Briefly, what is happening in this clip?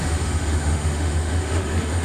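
Two EMD 16-645-powered diesel-electric locomotives, an XR class and a G class, pulling a grain train away under power. A deep engine rumble runs throughout.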